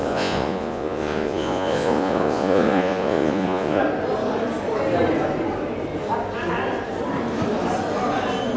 Ville Nouvelle, Tunis, Tunesien - tunis, hotel africa, foyer
Inside the foyer of a hotel. The sound of people entering and leaving the hall, luggage being moved as well as telephones and keys.
international city scapes - social ambiences and topographic field recordings
5 May 2012, 10:00